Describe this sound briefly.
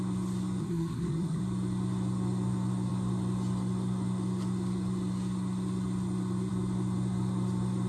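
Steady low electrical hum of an industrial sewing machine's motor running at idle.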